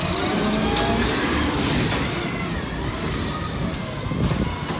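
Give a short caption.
McNeilus ZR automated side-loader garbage truck on a Crane Carrier LET2 chassis driving past.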